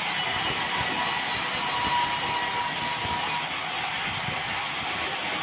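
Sawmill machine saw ripping a red meranti board lengthwise: steady running noise with a high hiss from the cut that drops away a little past halfway.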